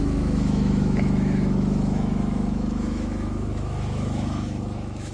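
Small 120-volt portable generator's engine running steadily with a low hum, growing fainter over the last couple of seconds.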